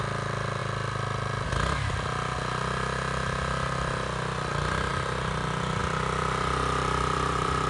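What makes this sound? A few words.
tiller engine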